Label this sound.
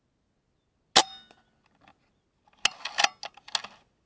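air rifle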